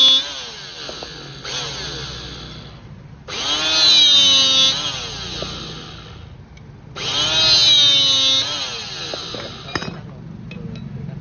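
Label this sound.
rebar cutter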